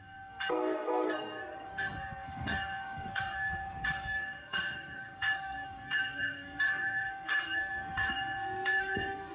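Two short train horn blasts, then a locomotive bell ringing steadily, about three strikes every two seconds.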